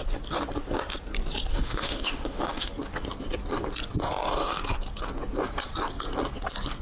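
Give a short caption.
Close-up eating of braised marrow bones: wet chewing with many small clicks, and several louder sucking sounds as marrow is drawn from the bone ends.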